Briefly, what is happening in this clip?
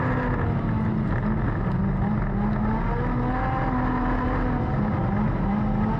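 Dirt-track race car's engine at racing speed, heard from inside the cockpit.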